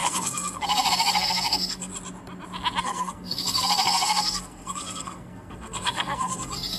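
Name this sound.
goat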